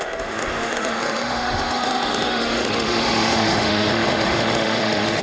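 New O.S. nitro two-stroke glow engine of an RC buggy running through break-in at the end of its fuel tank, a steady high-pitched buzz that gets slightly louder. It cuts off suddenly near the end as the engine is stopped.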